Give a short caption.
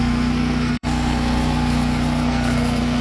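An engine running steadily at constant speed.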